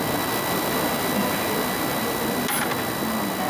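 Steady outdoor background noise with no guitar playing, broken once by a single sharp click a little before three seconds in.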